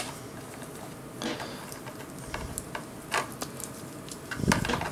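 Scattered small plastic clicks and taps as a roughly 6-inch action figure is handled and its joints are posed, with a louder muffled handling bump about four and a half seconds in.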